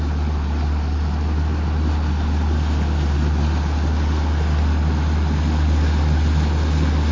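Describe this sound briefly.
Outboard motor of a small speedboat running under way at speed.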